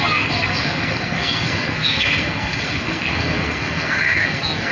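Outdoor bird calls: scattered short, high chirps, with two harsher calls near the end, over a steady low background noise.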